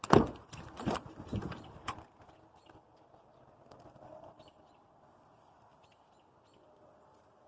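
A car's rear door being opened: a quick series of clunks and knocks from the handle and latch over about two seconds, the loudest near the start, then only faint rustling of handling.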